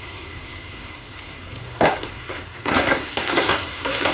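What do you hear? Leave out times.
A steel spatula scrapes and taps against a steel kadhai as eggplant bharit is stirred and fried, with a faint sizzle underneath.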